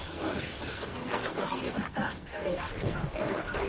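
Indistinct voices over steady kitchen noise, with a continuous hiss of food frying in pans on the stoves.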